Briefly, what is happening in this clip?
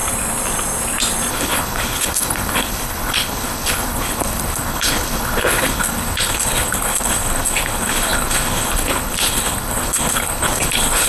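Close eating sounds from a person eating with her hands.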